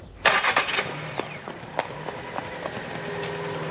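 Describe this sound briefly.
A Volkswagen taxi's engine running as it pulls up and stops. A few light clicks follow.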